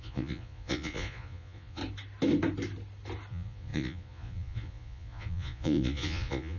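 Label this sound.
water bottle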